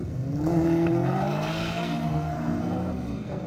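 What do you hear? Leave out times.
Drag-racing car engines running at the starting line with a few sharp clicks.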